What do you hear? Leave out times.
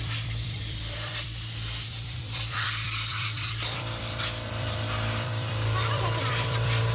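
Water spraying onto a car's bodywork: a steady hiss.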